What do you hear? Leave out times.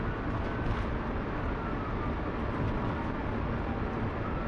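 Police car siren on a slow wail.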